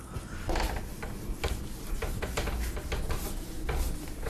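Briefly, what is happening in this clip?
A whiteboard being wiped clean with an eraser.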